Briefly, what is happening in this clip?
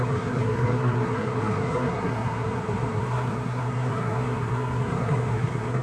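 Passenger boat's engine running steadily under way: a loud, even drone with a rush of wind and water over it.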